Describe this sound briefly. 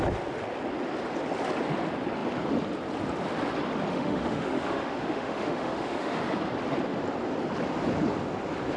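Whitewater rushing steadily in river rapids, heard from a kayak on the water, with wind gusting on the microphone now and then.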